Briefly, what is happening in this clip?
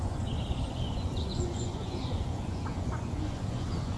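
Outdoor ambience.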